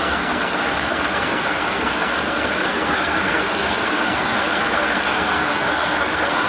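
Model railroad freight cars rolling past on the track: a steady rolling noise of their wheels on the rails.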